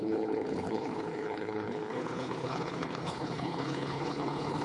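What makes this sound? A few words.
car engine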